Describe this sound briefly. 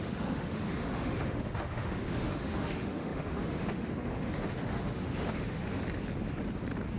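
Wind buffeting the microphone of a camera carried on a moving bicycle: a loud, steady low rumble that covers everything else.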